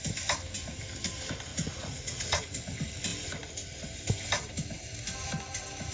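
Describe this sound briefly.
Handling noise: faint irregular clicks and crackle over a soft hiss as the meteorite and the recording device are moved in the hand.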